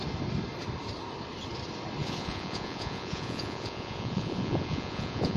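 Passenger coaches of a train rolling past at close range: a steady rumble of steel wheels on rails with a scatter of light clicks, a little louder near the end as the bogies at a coach joint go by.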